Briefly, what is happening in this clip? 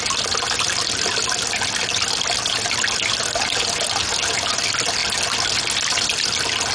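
Water trickling and splashing steadily into a goldfish pond, a dense patter of small splashes.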